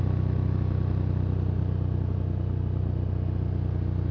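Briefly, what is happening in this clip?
KTM 1290 Super Duke R's V-twin engine through its stock exhaust.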